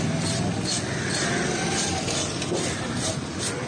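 A flat hand scaler scraped along the side of a large fish, stripping the scales in short rasping strokes, about two a second.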